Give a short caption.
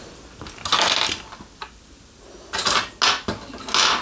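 Small metal radio cabinet parts being set down and picked up on a workbench.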